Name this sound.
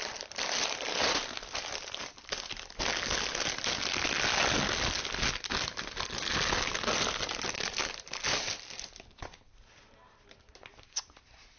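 plastic bag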